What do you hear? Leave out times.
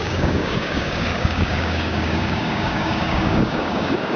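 Irish Air Corps CASA CN-235's twin turboprop engines and propellers droning as it flies low on landing approach.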